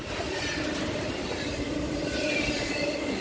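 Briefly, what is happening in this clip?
Freight train passing close by.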